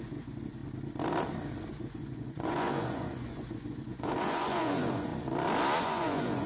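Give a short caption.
Aprilia RSV 1000 Tuono's 60-degree V-twin engine idling and being revved on the spot through loud Quill GP sport silencers.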